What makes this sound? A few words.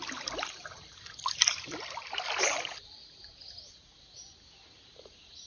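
rustling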